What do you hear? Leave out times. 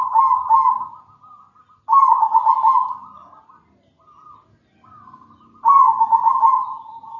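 Zebra dove (perkutut) cooing: five loud rolling phrases of rapid notes, with fainter coos between them.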